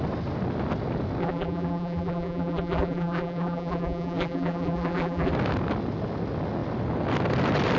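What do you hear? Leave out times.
Heavy wind rushing over the microphone of a Yamaha motorcycle cruising at highway speed, mixed with the bike's running noise.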